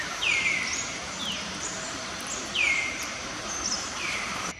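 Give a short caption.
Birds calling with short, repeated notes that slide quickly downward, several overlapping, over a steady outdoor hiss.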